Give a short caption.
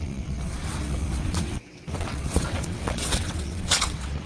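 Footsteps crunching and rustling through dry leaf litter and undergrowth, with scattered clicks and brushing, over a steady high-pitched drone.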